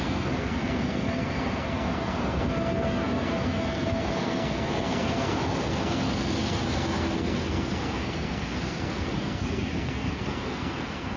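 Steady low rumble of distant engine noise, with a faint steady whine that stops about five and a half seconds in.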